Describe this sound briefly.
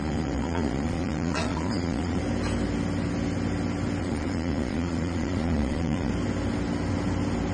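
Volvo EC18C mini excavator's diesel engine running steadily while the arm and bucket are worked hydraulically, with a few sharp clanks and knocks.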